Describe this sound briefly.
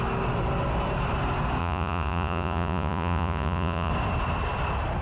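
Whipple-supercharged 2019 Ford F-150's 5.0 V8 running hard down a drag strip, with heavy road and wind noise.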